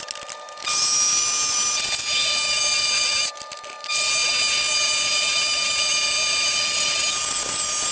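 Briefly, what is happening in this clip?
Mini metal lathe running with a steady high-pitched motor whine while a cutting tool turns brass stock, shaping the head of a thumbscrew.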